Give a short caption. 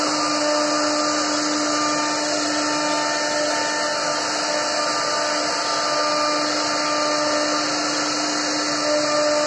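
CNC wood router carving a relief pattern into a wooden panel: its spindle runs with a steady whine and the bit cuts through the wood.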